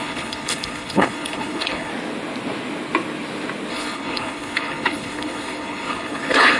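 A few scattered light clicks and knocks from a vending machine's plastic coin mechanism being handled and wiped clean with a rag, its top flap held open, with the sharpest click near the end.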